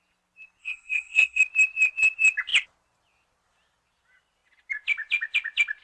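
A small bird singing two quick trills of repeated chirps, about four notes a second. The first trill has about nine notes and ends on a falling note; the second, shorter trill starts about two seconds later.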